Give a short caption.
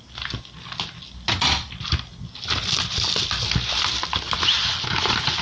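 A parcel's packaging being opened by hand.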